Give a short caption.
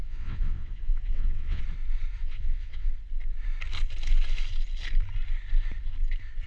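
Mountain bike descending rock slabs and loose scree: tyres crunching and scraping over stone and the bike rattling, over a steady low rumble.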